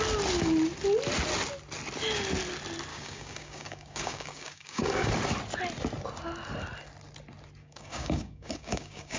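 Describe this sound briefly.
Hands unpacking a delivery box: packaging rustling in irregular bursts, now louder, now quieter. A few short wordless vocal sounds from a woman come in between.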